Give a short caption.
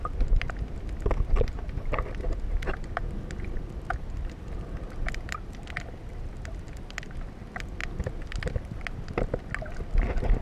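Underwater sound picked up by a submerged camera in the shallow sea.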